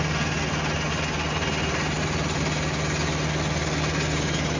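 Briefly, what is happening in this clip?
Mobile vibrating screening plant running: a steady diesel engine hum under an even rattle and hiss from the vibrating screen deck and the conveyors dropping sand and grit.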